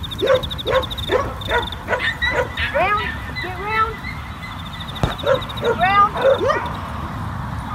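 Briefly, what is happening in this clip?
A flock of sheep bleating, many short calls overlapping, with a high pulsing trill coming and going behind them.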